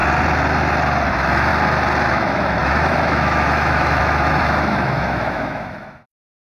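Massey Ferguson tractor's diesel engine running steadily and hard under load as it pulls a heavy straw-loaded trolley stuck in the field. The sound fades out about five and a half seconds in and gives way to silence.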